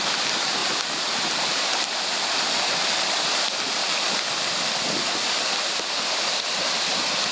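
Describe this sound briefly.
Steady rush of heavy rain and floodwater: runoff pouring down a bank and surging across a road.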